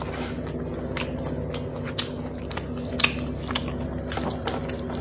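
A person chewing and eating rice by hand, with fingers mixing rice in a steel plate giving scattered soft clicks and scrapes. A steady low hum runs underneath.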